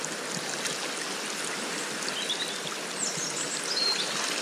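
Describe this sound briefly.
The River Tay running high: a steady rush of flowing water, with a few short high chirps scattered through it.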